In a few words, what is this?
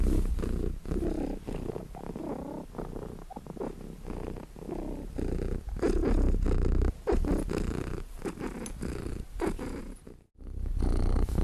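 cat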